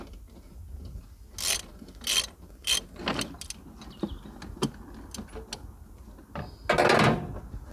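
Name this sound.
ratchet wrench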